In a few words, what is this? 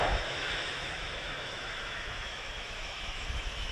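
jet engine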